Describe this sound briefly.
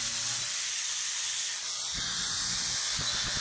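Electric angle grinder running and grinding down welds on a bent steel square tube, a steady hiss with a gritty crackle.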